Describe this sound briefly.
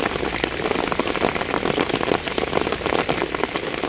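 Steady rain falling, a constant hiss made of countless individual drops striking a surface, with no change in strength.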